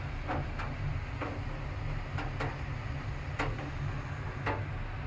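Raindrops striking the window glass and frame, heard from indoors as faint, irregularly spaced ticks, about eight of them, over a low steady hum.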